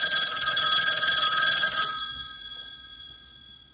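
A bell rings with a fast rattling trill for about two seconds, then stops and its high ringing tones slowly fade away.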